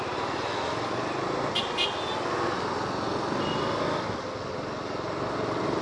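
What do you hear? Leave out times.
A Bajaj Dominar 400's single-cylinder engine running while riding in city traffic, under a steady rush of wind and road noise.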